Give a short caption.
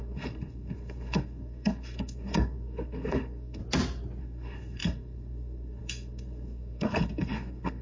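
Manual side-wheel can opener with red handles worked on a metal can: the key is turned in short strokes, giving irregular sharp clicks and knocks as the cutting wheel bites its way around the lid, with a few louder clacks among them.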